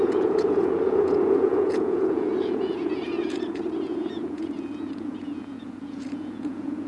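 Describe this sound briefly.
Steady low rushing outdoor ambience that swells and fades.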